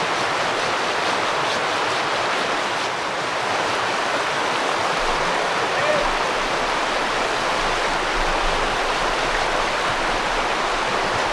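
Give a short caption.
Shallow river water rushing steadily over a gravel bed.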